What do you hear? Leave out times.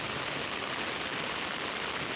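Heavy downpour and floodwater rushing over paved ground: a steady, even hiss that does not let up.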